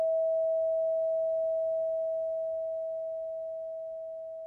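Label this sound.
chime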